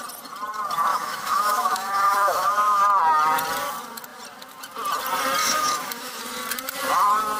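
A fly buzzing near the microphone, its faint whine wavering up and down in pitch. It comes and goes in a few separate passes.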